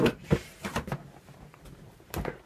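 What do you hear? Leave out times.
Irregular soft knocks and rustles of a handheld phone being carried and moved about while someone walks across a carpeted room: handling noise and footsteps.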